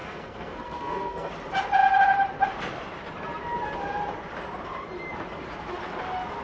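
A train of loaded PCA bulk cement wagons rolling slowly past, wheels clattering over the rail joints. A brief metallic wheel squeal about one and a half seconds in is the loudest moment.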